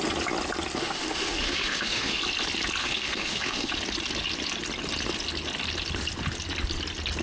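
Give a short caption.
Hot oil sizzling and crackling in an aluminium fryer pot around a piece of duck held in it with tongs.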